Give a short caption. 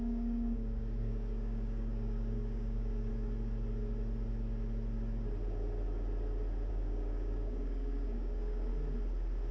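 CO2 laser cutter running a cutting job.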